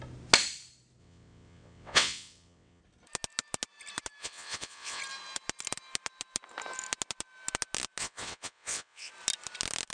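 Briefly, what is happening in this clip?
Hammer blows on a homemade dent-pushing rod set in a dented gas filler neck, to push the dent out. A few single heavy strikes ring out first.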